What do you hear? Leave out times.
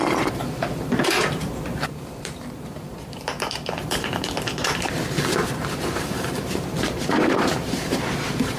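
Hot water poured from an electric kettle into a hot-water bottle.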